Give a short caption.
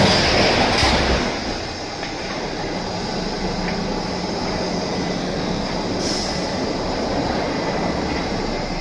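Corrugated roofing sheet roll forming machine running, a steel sheet passing through its forming rollers: steady machine noise with a low hum.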